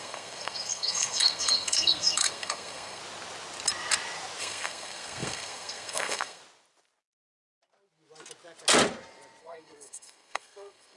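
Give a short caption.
Ratchet wrench clicking in short bursts and single clicks as the lug nuts on a Jeep Cherokee's wheel are worked, with a bird trilling now and then over outdoor hiss.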